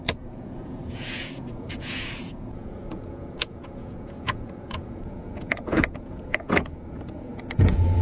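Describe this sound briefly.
A small electric motor of the power seat whirs steadily in the car cabin. Sharp clicks of buttons and switches break in now and then, along with the brushing rustle of a hand on the leather upholstery.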